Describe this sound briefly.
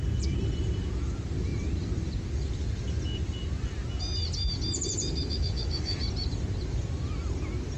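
Small wild birds chirping and calling.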